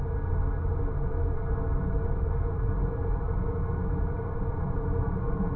Metallic Bridge - Geofon recording - 1800-255 Lisboa, Portugal - Metallic Bridge - Geofon recording
Geofon recording of a pedestrian metallic bridge, over a busy highway. Recorded with a zoom H5 and a LOM Geofon.
Área Metropolitana de Lisboa, Portugal, October 2020